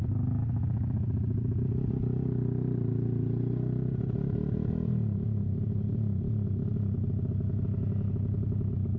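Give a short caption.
Motorcycle engine running at a fairly steady speed.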